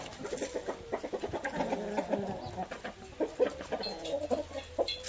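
Chickens clucking, a run of short, quick clucks one after another.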